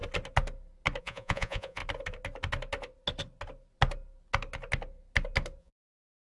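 Typing on a computer keyboard: rapid runs of keystrokes broken by short pauses, stopping about five and a half seconds in.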